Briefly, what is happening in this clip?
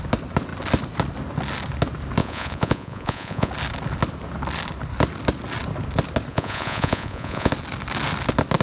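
Fireworks going off: a rapid, unbroken run of bangs and pops in quick succession.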